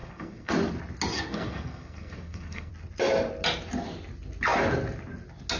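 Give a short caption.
Metal spatula stirring thick carrot halwa in a steel kadhai, scraping and knocking against the pan.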